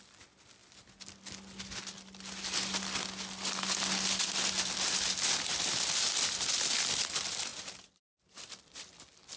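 Dry fallen leaves rustling and crackling, swelling louder in the middle, cutting out near the end and then returning briefly.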